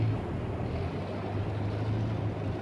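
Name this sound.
motorboat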